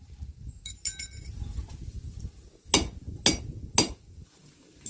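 Hand hammer striking red-hot iron held over the anvil's hardy: three sharp blows about half a second apart, after a short ringing clink of metal about a second in.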